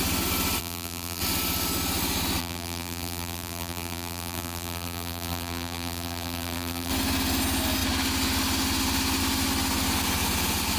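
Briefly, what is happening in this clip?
Sawmill band saw running steadily, with a few faint light knocks of wood being handled.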